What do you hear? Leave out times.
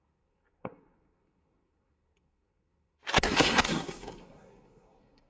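Mk 19 40 mm automatic grenade launcher firing a short burst of several shots in quick succession, loud, with a trailing echo. Later, a few scattered sharp cracks over background noise and voices.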